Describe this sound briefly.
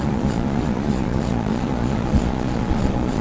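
A single-screw marine diesel engine on a 1948 harbour tug running steadily under way: a deep, steady drone with an even, rhythmic clatter on top.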